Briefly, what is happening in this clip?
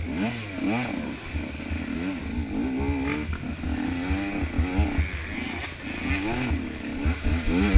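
Dirt bike engine heard from an on-board camera.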